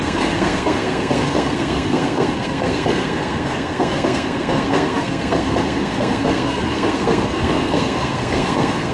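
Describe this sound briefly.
Heavily loaded railway tank wagons of a long freight train rolling steadily past, wheels running on the rails in a continuous rumble.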